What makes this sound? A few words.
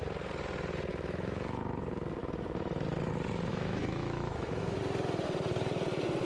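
mini bike engine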